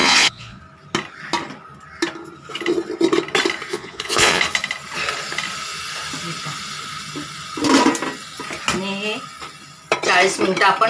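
Aluminium pressure cooker and cake tin knocking and scraping as the tin goes into the cooker and the lid is handled, with one louder clank about four seconds in. A steady hiss follows for about three seconds.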